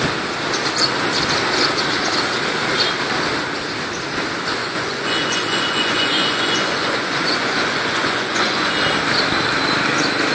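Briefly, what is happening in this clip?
Steady noise of street traffic.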